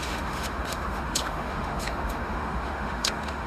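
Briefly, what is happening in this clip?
Close-miked chewing and biting of fried catfish and french fries.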